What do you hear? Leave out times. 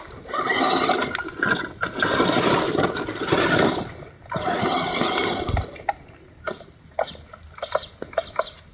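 Electric 1/10-scale RC trucks' motors and gear drivetrains whirring in short bursts of throttle, tyres crunching over stones.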